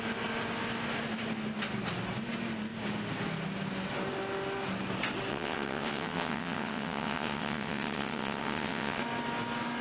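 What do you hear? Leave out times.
Honda Civic Type R (EP3) race car's four-cylinder K20 engine heard from inside the cabin, held at high revs with its pitch climbing slowly and dipping briefly a few times at gear changes or lifts.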